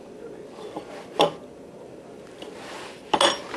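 Two sharp metallic clinks about two seconds apart, the second louder: a steel pulley block being handled and set down on a metal workbench.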